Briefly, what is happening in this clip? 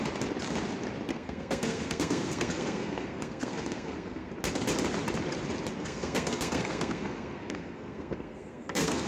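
Aerial fireworks display: a continuous barrage of bangs and crackling shells, swelling into heavier volleys several times.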